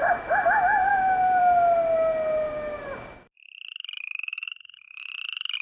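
A single long wolf howl over a steady hiss, wavering at first and then slowly falling in pitch, cut off about three and a half seconds in. Frogs trilling follow, in short repeated pulsed calls.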